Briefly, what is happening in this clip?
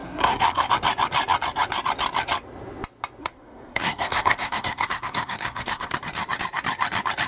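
Whole nutmeg grated on a small flat metal hand grater, in two runs of quick, rhythmic rasping strokes with a short pause between them.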